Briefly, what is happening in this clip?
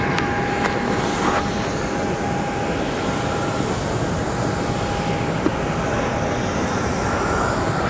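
Jet airliner engine noise: a steady, even roar.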